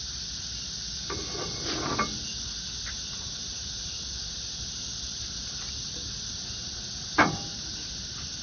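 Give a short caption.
Aluminium crosscut fence and clamps on a sliding table saw's carriage being handled and set.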